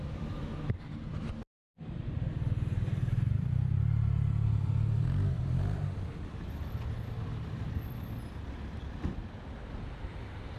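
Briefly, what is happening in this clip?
Street traffic: cars driving past on a city road.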